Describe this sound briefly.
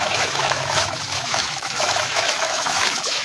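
Crumbled stone grit and small chunks pouring from hands into a basin of water: a continuous gritty, crackling splash-trickle, broken by a few brief pauses.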